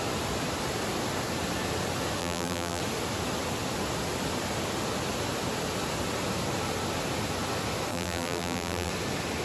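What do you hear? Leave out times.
Wide, low waterfall cascading over broad rock ledges: a steady, unbroken rush of falling water.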